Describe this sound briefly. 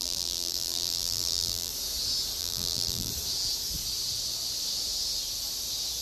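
Steady, high-pitched, pulsing drone of a cicada chorus in summer trees.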